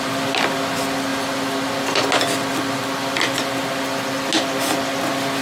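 Wooden slats being flipped over and set down on a plywood work table: about six sharp wooden clacks, some in quick pairs, over a faint steady hum.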